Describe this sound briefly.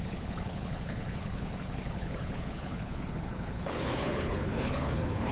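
Off-road 4x4 engine running with a steady low rumble.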